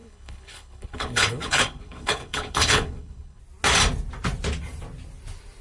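A sheet-metal door in a steel frame being handled: a run of sharp knocks and rattles, the loudest about three and a half seconds in.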